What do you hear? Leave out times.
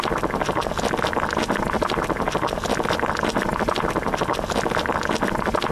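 Water boiling, a steady, dense bubbling with many small pops.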